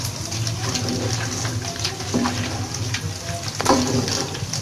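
Hot oil sizzling in a steel wok as a wire-mesh strainer ladle stirs through it and scoops out fried galangal crumbs. A sharp click comes just before four seconds in.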